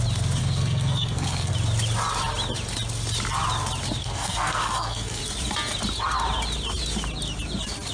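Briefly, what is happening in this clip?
A group of ducklings peeping constantly in high, short calls while their bills click at grain feed in a metal bowl.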